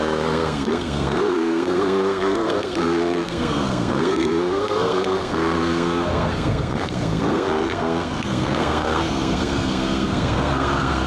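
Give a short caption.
Yamaha dirt bike engine under hard riding, its pitch climbing and dropping back over and over as it accelerates and eases off around the track.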